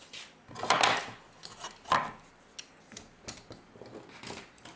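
Knocks and clicks of wooden face-frame parts and a metal bar clamp being handled and set on a workbench. The loudest knocks come about one and two seconds in, with smaller clicks scattered after.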